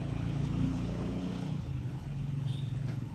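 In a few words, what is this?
vehicle engine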